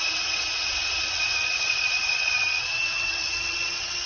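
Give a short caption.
Cordless drill boring through a thick wooden bunker board with a long 5/8-inch wood drill bit.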